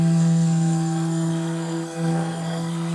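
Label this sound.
car polisher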